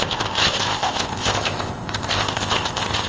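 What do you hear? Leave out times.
Crinkling of a Cheetos snack bag being handled, in irregular rustles and crackles.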